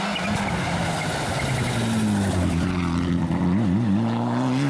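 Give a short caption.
Mitsubishi Lancer Evolution rally car's turbocharged four-cylinder engine revving hard past at close range, its pitch climbing and dropping again and again through gear changes. The sound comes in several separate passes, cut off abruptly between them.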